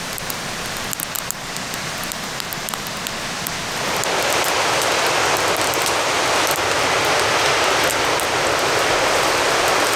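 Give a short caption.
Freshly lit split-wood kindling crackling with many sharp pops and snaps.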